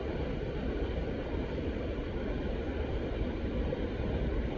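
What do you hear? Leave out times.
Steady low rumble of wind and surf on the beach.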